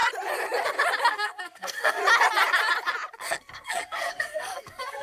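A person chuckling and snickering, in short uneven laughs.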